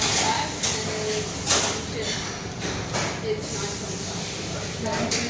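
Indistinct background voices and clatter in a fast-food restaurant dining area, with short knocks and rustles throughout.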